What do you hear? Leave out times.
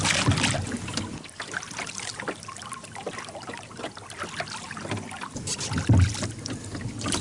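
Small rowboat being rowed.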